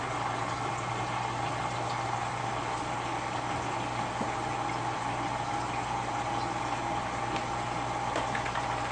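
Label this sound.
stand mixer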